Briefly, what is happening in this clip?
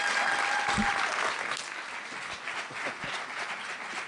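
Audience applauding after a live story.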